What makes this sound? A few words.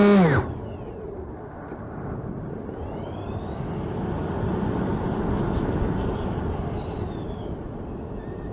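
RC plane motor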